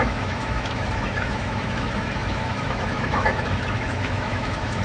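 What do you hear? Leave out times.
Pork adobo sauce simmering and bubbling in a frying pan over a steady low hum, with a few soft taps as peeled boiled eggs are set into the pan.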